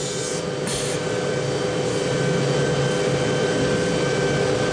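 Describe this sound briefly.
CNC router's automatic tool change on an HSD air-cooled spindle.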